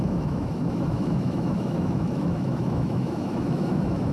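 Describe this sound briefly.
Steady cabin noise of a Boeing 737 airliner in flight, its engines and rushing air heard from a window seat inside the cabin.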